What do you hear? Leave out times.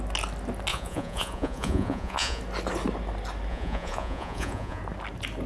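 Close-miked eating of rice and curry by hand: chewing with many short, irregular wet clicks and smacks, over a faint steady low hum.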